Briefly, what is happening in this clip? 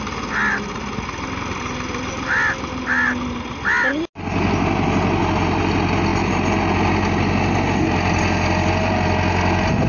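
Massey Ferguson 385 tractor's diesel engine running steadily close by while pulling a loaded trolley.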